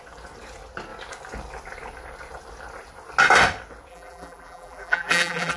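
Cookware clanking on a stainless steel saucepan: two sharp metal clatters about two seconds apart, the first near the middle. Between them the pot of mung beans bubbles faintly at the boil.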